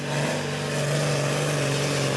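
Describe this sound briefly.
Turbocharged diesel hot farm pulling tractor hooked to a weight-transfer sled.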